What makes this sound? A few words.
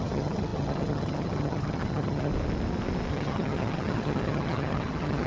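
drone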